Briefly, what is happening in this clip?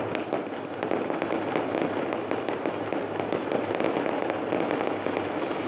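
Fireworks display going off: a rapid, continuous stream of crackling bangs and pops.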